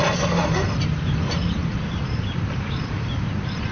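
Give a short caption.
Cleaver blade knocking sharply on a wooden chopping board at irregular intervals as tofu is cut into cubes.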